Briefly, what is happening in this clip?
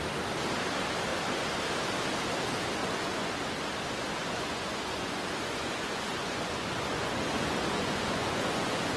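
Steady rushing noise, an even wash with no distinct events, swelling gently in loudness a couple of times.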